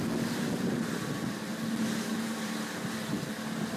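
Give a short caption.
Outboard motor of a 5.3 m aluminium Quintrex half-cabin boat running steadily, with the hull repeatedly slamming and splashing into choppy swell and wind buffeting the microphone.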